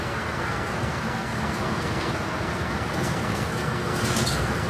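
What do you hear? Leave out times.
City transit bus running, heard from inside the passenger cabin: a steady drone of engine and road noise, with a few short sharp rattles and clicks from the cabin fittings.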